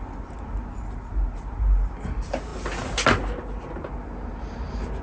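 A few faint clicks, then a single sharp knock about three seconds in, as small model-kit parts and tools are handled on a work surface.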